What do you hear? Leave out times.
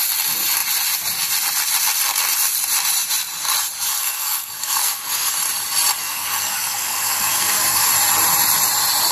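Electric welding arc running continuously, a steady high hiss full of fine rapid crackles.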